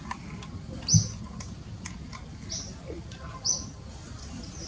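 Three short high-pitched animal chirps about a second apart, the first the loudest, with faint ticks between them.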